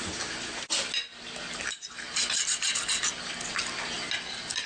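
A fork and knife scraping and clicking against a ceramic plate while cutting into a crispy fried pasta patty, a string of light scrapes with a few sharper clinks.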